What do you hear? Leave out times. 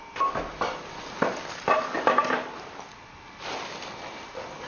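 A metal shovel scraping and tossing ash and embers in a brick fire pit, in a few separate strokes.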